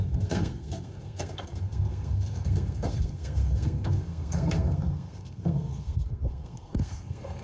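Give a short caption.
Scattered knocks and clunks from a floor jack and a fuel tank being handled under a truck, with low, indistinct talk.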